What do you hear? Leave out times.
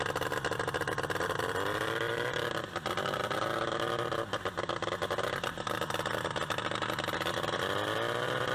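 45 hp two-stroke boat engine running hard under way, its pitch climbing and dropping several times as the throttle is worked.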